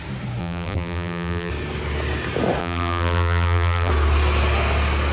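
A car on the road, its engine and tyre noise swelling about halfway through and easing off near the end, over a steady low rumble.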